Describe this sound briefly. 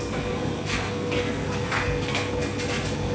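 Speed Queen front-loading washer tumbling a load of laundry in its drum: a steady hum and rumble with irregular knocks and clicks as the laundry drops against the drum.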